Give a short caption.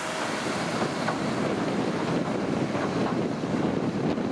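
Steady wind noise on the microphone over the low running of an AC Cars electric pier train drawing slowly into a station.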